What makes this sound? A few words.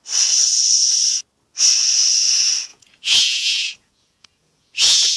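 hiss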